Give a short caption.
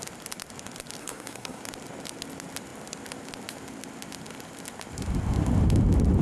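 Irregular crackling: scattered sharp clicks over a faint hiss.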